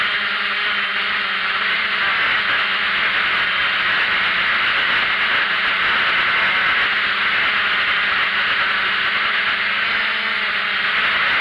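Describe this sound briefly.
Small camera drone's electric motors and propellers whirring steadily as heard through its own onboard camera, with the pitch wavering slightly as it climbs and holds position.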